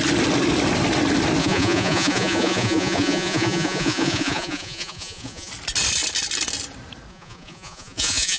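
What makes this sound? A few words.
toilet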